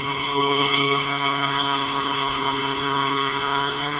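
Radio-controlled racing boat's motor running flat out at speed, a steady drone holding one pitch.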